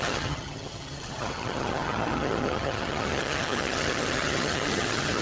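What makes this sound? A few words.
waves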